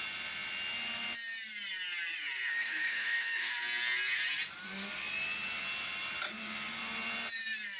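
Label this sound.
rotary tool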